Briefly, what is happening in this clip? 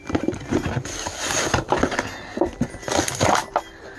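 A toy monster truck's plastic blister pack and cardboard backing being crinkled and torn open by hand: irregular crackling and tearing.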